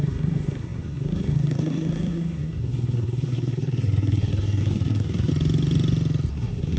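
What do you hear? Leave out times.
Yamaha TT-R110 kids' dirt bike's small air-cooled four-stroke single-cylinder engine running while it is ridden at low speed.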